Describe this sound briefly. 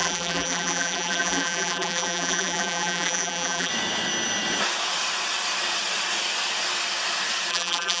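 English Electric Lightning F.6's twin Rolls-Royce Avon turbojets running on the ground.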